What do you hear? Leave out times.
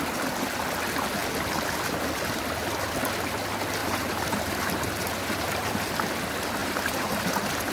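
Small lake waves on a pebble beach.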